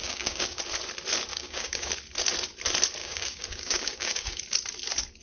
Taking snacks from the package and eating the snacks
bite, chips, crunch, eat, eating, feed, food, snack, snacks